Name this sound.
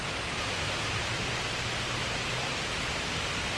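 waterfall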